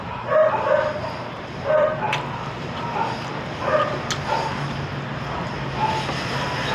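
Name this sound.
dog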